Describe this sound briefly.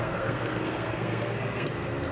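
A wrench clinking and tapping against the metal fittings of a pressure washer's pump head.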